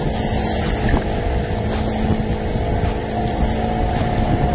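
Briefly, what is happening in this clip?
Small fishing boat's motor running steadily while trolling.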